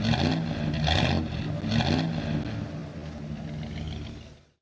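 A car engine revving three times, about a second apart, then running on more quietly and fading out near the end.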